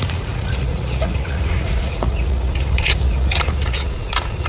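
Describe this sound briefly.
Metal tongs turning steamed snails in a woven basket steamer.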